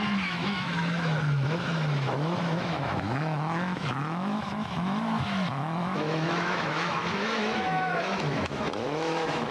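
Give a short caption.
Toyota Celica GT-Four Group A rally car's turbocharged four-cylinder engine revving hard. The revs rise and fall again and again as it is driven flat out through bends, with the tyres skidding on the loose stage surface.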